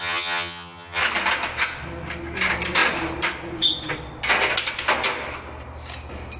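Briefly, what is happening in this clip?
Torque wrench ratcheting in short runs of quick metallic clicks as the metal fitting on a high-voltage cable termination's insulator is tightened.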